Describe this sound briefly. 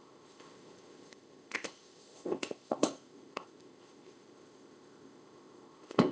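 Hand bottling of cider: glass bottles knocking and clinking together, and a red twin-lever crown capper clacking as it crimps caps onto glass bottles. The knocks and clinks are scattered, two of them much louder, and grow into a quick run of small clicks.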